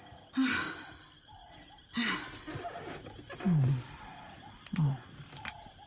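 Sleepy breathing sounds from a lion puppet's voice: four breaths about a second and a half apart, the first two noisy snuffling inhales, the last two low sighs falling in pitch, as of someone settling into sleep.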